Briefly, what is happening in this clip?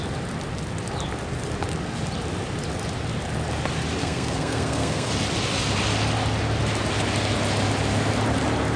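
Steady rain.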